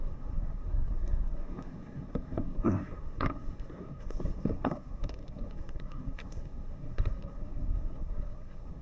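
Wind rumbling on the microphone, with scattered light clicks and knocks from handling a fish and gear aboard a kayak, the sharpest a few in the middle.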